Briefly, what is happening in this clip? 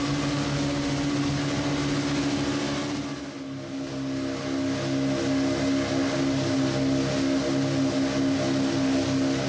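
Boat's outboard engine running steadily at cruising speed, with a rush of water and wind over the hull as it cuts through the waves.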